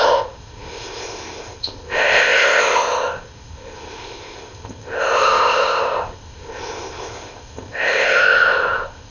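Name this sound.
breathing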